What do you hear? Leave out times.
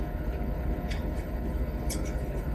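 Metal spanner clinking on the bolts of a bunker hose flange as the nuts are tightened, over a loud steady drone of heavy machinery.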